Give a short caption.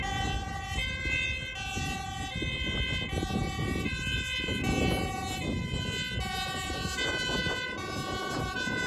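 Dutch fire engines' two-tone sirens switching steadily between a high and a low note.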